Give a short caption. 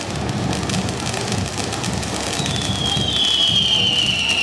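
Firework fountains hissing and crackling, with a whistling firework whose note glides slowly downward.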